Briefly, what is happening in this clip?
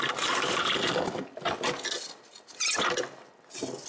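Metal enclosure-frame tubes clinking and scraping against each other and the table as they are handled and pushed into plastic corner connectors: a dense, uneven run of clatter with many sharp clicks.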